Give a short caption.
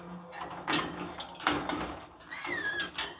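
Young caged parrots calling.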